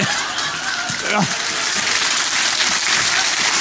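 Theatre audience applauding, the clapping filling in and growing about halfway through, with one short rising voice a little over a second in.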